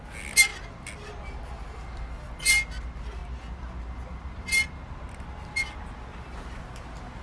Heraklion Yacht Port - spring
a spring for securing a yacht to the pier. creaking as the boat bobs on gentle waves
Heraklion, Greece, 28 September